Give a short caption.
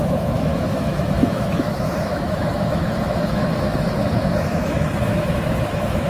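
Propane burner running steadily under a large boiling stockpot: a steady low rumble with hiss.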